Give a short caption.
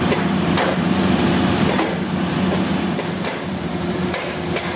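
Paint striping truck's machinery running steadily: a constant hum with a fast, even clatter and a hiss of air or spray over it.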